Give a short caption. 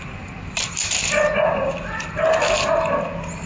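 Plastic 9x9 puzzle cube's layers being turned by hand: scattered, irregular clicks and clacks, some in quick clusters.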